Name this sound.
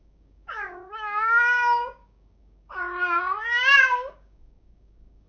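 cat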